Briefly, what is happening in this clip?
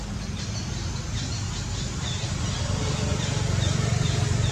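Outdoor ambience: a steady low rumble.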